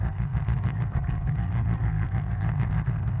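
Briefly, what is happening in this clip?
Steady wind rush buffeting an action camera's microphone on a moving road bike, with tyre noise on the asphalt and scattered small knocks from the road.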